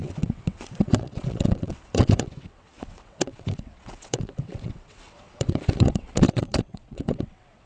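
Footsteps walking across a lawn scattered with dry sticks and leaves, close to the microphone, in an uneven series of loud steps and crackles that stops shortly before the end.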